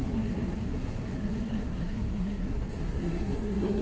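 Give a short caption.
Suzuki Hayabusa's inline-four engine accelerating hard.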